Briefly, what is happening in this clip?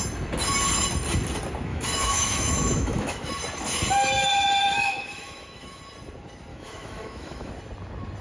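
Diesel shunting locomotive of the Keiyo Rinkai Railway (KD603) passing close while shunting, its engine running with a low rumble.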